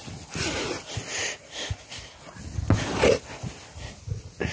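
XL bully dog chewing and gnawing at a football, snuffling and breathing hard through its nose, with a sharp click about three seconds in.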